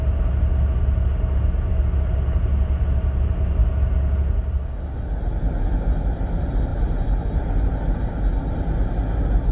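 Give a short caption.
Semi-truck under way at highway speed: a steady low rumble of engine and road noise.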